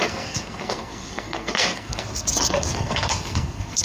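Irregular clattering and crunching knocks of a bottle being bitten and shoved across stone paving by a Staffordshire bull terrier.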